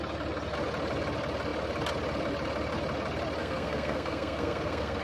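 Fiat 480 tractor's diesel engine running steadily, driving a flat belt off its rear pulley to turn the tubewell pump.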